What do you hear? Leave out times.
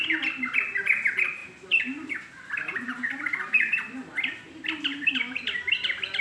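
Caged yellow-vented bulbul (trucukan) singing a fast, unbroken babble of short chirping notes.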